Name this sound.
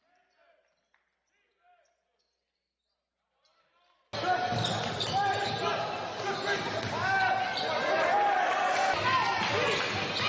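basketball game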